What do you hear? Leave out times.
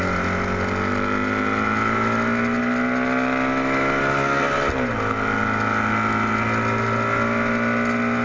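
Racing motorcycle engine heard from a camera mounted on the bike, under hard acceleration.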